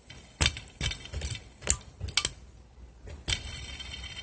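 Fingers flicking a fidget spinner built from LEGO bricks, a series of sharp plastic clicks about half a second apart, then a faint steady sound as it spins.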